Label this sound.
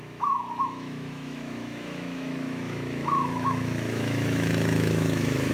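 zebra dove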